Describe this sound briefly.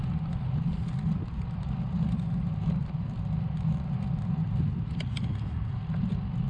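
Wind rushing over the microphone of a camera riding along on a moving road bike, a steady low rumble mixed with tyre noise on the asphalt.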